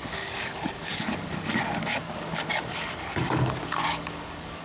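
A small cardboard product box being opened by hand, its lid worked off in a run of short rubbing and scraping strokes, with a louder knock about three and a half seconds in.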